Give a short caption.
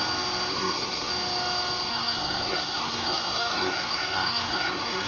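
CopterX 450 Pro electric RC helicopter hovering low: a steady whine from its brushless motor and drive gears mixed with the whir of the spinning rotor blades, holding an even pitch and level throughout.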